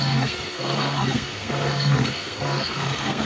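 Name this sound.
hand mixer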